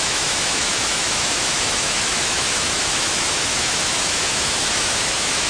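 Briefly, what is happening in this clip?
Steady, unchanging hiss of static with no other sound.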